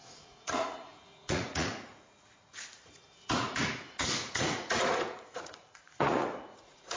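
Claw hammer knocking on a fiberglass part and its mold to break it free, a series of irregular sharp knocks and cracks, then the cured fiberglass part scraping and cracking as it is pulled out of the mold near the end.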